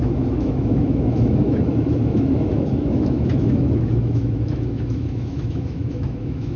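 Electric commuter train running, a steady low rumble.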